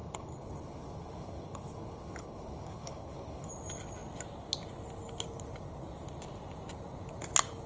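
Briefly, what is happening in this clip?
Table knife scraping and spreading butter on a freshly baked bread roll on a cutting board, with scattered light clicks and scrapes.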